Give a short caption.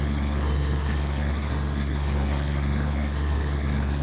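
Zetor Crystal 16145 tractor's six-cylinder turbo diesel running steadily as it drives, heard close to its vertical exhaust stack, with a steady high whine above the engine.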